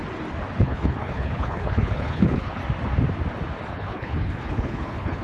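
City street noise: a steady rumble of traffic, with wind buffeting the microphone in uneven gusts.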